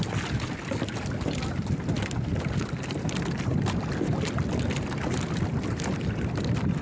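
Wind blowing on the microphone over open lake water: a steady low rush with scattered small clicks.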